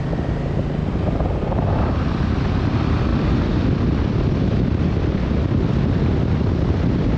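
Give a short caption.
Yamaha Tracer 7's 689 cc parallel-twin engine running on the move, largely buried in heavy wind noise on the microphone.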